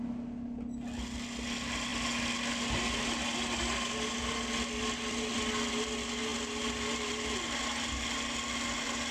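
Radio-controlled model hydraulic excavator (CAT 5110B replica) working: a steady electric whine of its pump and drive motors as the boom and tracks move, coming in about half a second in and dropping off near the end over a constant low hum.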